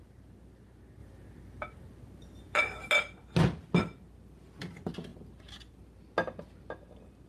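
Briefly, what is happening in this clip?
Kitchen utensils clinking and knocking.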